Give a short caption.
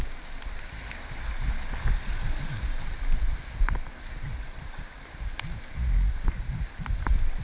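River water moving and splashing around an inflatable kayak under way.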